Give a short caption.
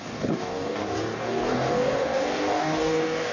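A watercraft engine revving up.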